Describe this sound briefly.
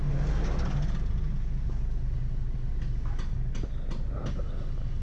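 Inside a slow-moving car's cabin: a steady low engine and road rumble, with scattered short rattles and clicks from the interior.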